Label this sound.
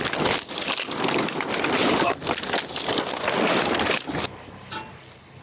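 plastic sacks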